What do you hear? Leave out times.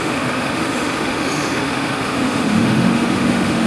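Hyundai Starex CRDi common-rail turbo-diesel engine idling steadily, kept running by the turbo timer's countdown after the key is off.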